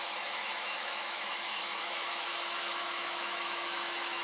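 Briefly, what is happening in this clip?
800-watt electric heat gun running steadily, blowing hot air in an even rush with a steady motor hum.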